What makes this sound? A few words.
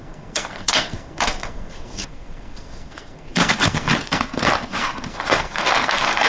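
dog biscuits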